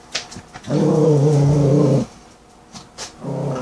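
A small dog growling twice: one long, steady growl, then a shorter one, with a few sharp clicks just before the first.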